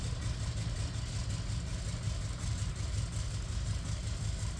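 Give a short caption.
SAAB B17A's 14-cylinder Twin Wasp radial engine idling steadily with its propeller turning, getting slightly quieter over the half-minute.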